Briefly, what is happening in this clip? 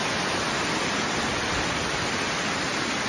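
Amicalola Falls, a tall cascading waterfall, rushing steadily over rock: an even wash of falling water.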